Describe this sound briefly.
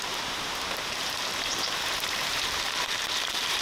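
Whole shrimp sizzling in hot butter in a wok over a wood fire.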